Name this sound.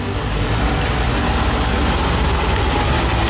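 dump truck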